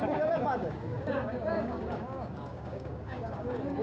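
People talking over one another: one loud voice in the first second, then quieter chatter in the background.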